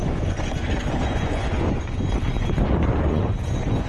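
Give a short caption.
Norco Search XR steel gravel bike riding down a rough dirt trail: tyres crunching over gravel and rocks and the bike rattling with many small knocks, over a steady low rumble of wind on the microphone.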